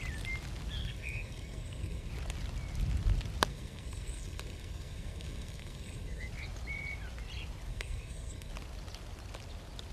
Das Nasse Dreieck (The Wet Triangle), wildlife and the distant city in a secluded green space, once part of the Berlin Wall, Berlin, Germany - Spatial thunder, crackly rain, evening blackbirds
Deutschland, 11 March 2021